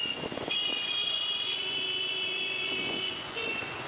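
Motor scooter riding along a wet road: steady engine and tyre noise, with a high steady tone held through most of it.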